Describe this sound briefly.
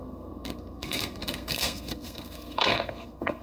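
Tarot cards shuffled by hand.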